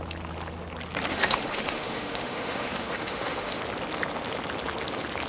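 A pot of gegukji, a crab-and-kimchi stew, bubbling at a simmer: a dense crackle of small bubbles and pops that starts about half a second in.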